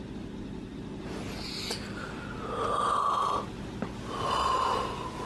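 A person snoring: two loud, drawn-out snores about a second and a half apart, with a short click between them, over a steady low hum.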